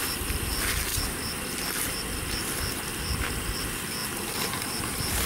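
Crickets chirping in the evening field: a steady run of short, high chirps, several a second, with a few faint clicks.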